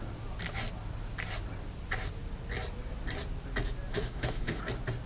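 A bristle paintbrush scraping across a canvas mounted on foam board in short, quick strokes, about two a second and somewhat irregular, as white paint is dabbed and flicked on for wave spray.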